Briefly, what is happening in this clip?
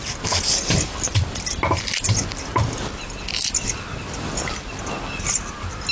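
Long wooden pestle pounding garlic cloves and ginger in a stone mortar.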